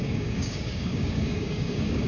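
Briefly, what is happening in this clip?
Train rolling past: a loud, steady rumble of rail cars with wheels clicking over rail joints.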